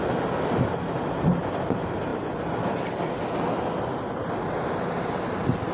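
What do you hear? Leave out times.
Steady rushing noise inside a car cabin.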